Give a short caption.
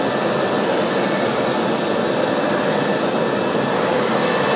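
An automatic CNC panel drilling machine running with a steady mechanical noise and a few sharp clicks as a particleboard panel is fed onto its table.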